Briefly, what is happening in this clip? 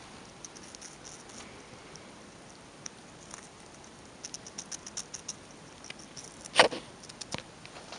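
Long-haired Syrian hamster nibbling a slice of red bell pepper: quick, crisp little crunching clicks in irregular clusters, with one much louder crack late on.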